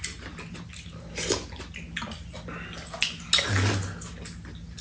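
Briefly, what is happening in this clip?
People slurping hot soup from spoons.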